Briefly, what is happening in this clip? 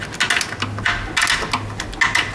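Ratchet wrench clicking in short, uneven runs as the camshaft bearing cap bolts on a BMW M52 cylinder head are tightened to 15 Nm.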